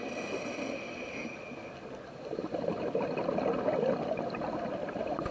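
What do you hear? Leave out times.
Scuba diver breathing through a regulator: a short hissing inhale with a thin whistle.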